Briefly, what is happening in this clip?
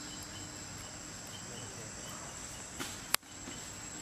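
Insects shrilling steadily in one high, unbroken tone over outdoor background noise.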